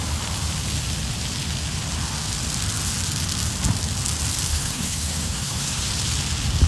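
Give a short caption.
Large brush pile of broken tree limbs burning: a steady crackling hiss of flames, slowly getting louder.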